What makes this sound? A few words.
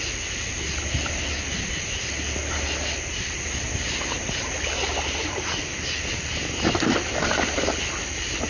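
insects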